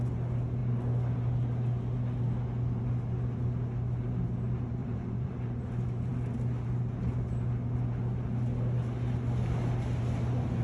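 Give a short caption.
Airport people-mover tram running, heard from inside the car: a steady rolling rush over a constant low hum.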